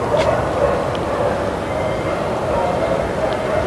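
Steady outdoor background noise with faint, distant voices.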